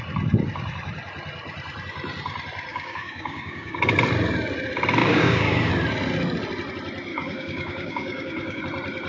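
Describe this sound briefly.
Small scooter engine idling steadily while its idle is set by the carburettor's air screw; the idle had been running low.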